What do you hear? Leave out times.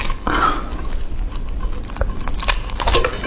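Close-miked cracking and crunching of raw tiger prawn shells as they are pulled apart and bitten, mixed with wet chewing. There are many small irregular cracks, with louder bursts of crunching now and then.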